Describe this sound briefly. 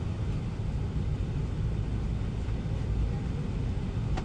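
Steady low rumble of cabin noise inside an Airbus A380 taxiing after landing.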